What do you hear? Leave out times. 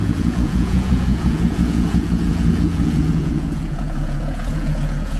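Off-road 4x4's engine revving hard under load in deep mud and water.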